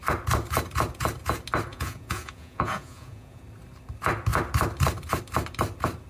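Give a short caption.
Kitchen knife chopping slivered burdock root (gobo) on a wooden cutting board.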